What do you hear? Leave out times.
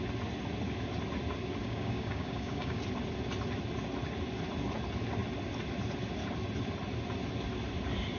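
A steady low mechanical rumble.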